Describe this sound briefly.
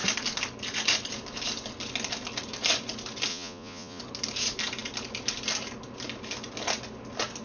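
A foil pack of 2021 Panini Chronicles Draft Picks football cards torn open by hand.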